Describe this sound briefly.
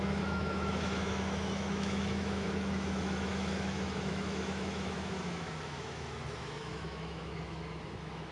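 Logging truck's diesel engine labouring at steady high revs as the loaded truck tries to push through deep mud.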